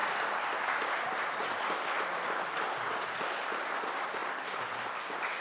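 Audience applauding, a steady clatter of many hands clapping that eases off slightly near the end.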